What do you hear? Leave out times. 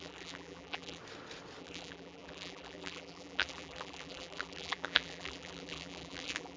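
A rubber brayer rolled over paper with raised, dried fibre-paste texture: a faint rubbing with many small, irregular clicks and ticks.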